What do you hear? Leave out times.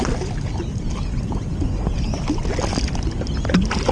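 A small hooked fish splashing at the water's surface in several short bursts as it is played in on light spin tackle, over water lapping against the rocks. Occasional short knocks come through.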